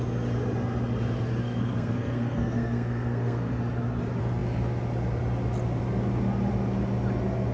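Cotton candy vending machine running: its spinning head motor gives a steady low hum while it spins sugar into floss.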